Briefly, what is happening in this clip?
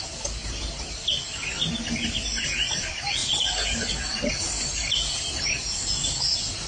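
Scattered bird chirps and calls over faint outdoor background noise.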